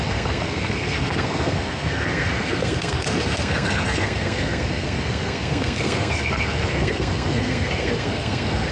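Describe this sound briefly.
Steady rush of a waterfall.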